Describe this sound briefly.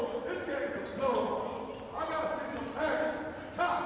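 Basketball game sound in a large, echoing gym: spectators' and players' voices, with a basketball being dribbled.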